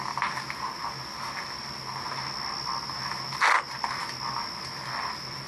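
Steady high trilling of night insects, with scattered soft rustles and clicks. One short, loud, sharp noise comes about three and a half seconds in.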